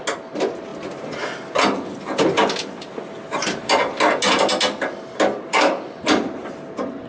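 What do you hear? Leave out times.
Metal hand tools knocking and clanking at irregular intervals, some strikes ringing briefly, as bolts are worked loose from a steel assembly. A faint steady hum sits underneath.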